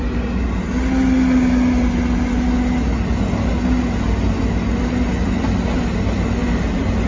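Heavy diesel logging equipment running steadily, heard from inside a machine's cab: a constant low engine rumble with a hum that swells and eases a couple of times.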